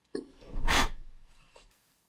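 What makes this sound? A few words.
power drill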